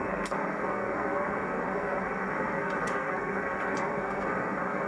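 HF transceiver's speaker giving a steady rushing hiss of band noise with no signals on it, while its band keys are pressed to step down from 20 meters to 80 meters; a few sharp clicks from the band change, one about half a second in and several around three to four seconds in.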